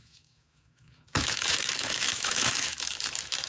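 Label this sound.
plastic wrap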